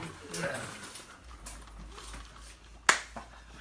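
Low voices in the first second, then a single sharp click about three seconds in.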